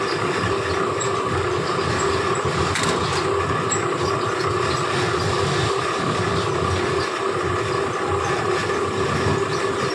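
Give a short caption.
Fabric checking machine running steadily, its motor and rollers drawing cloth past a wheel-type length counter.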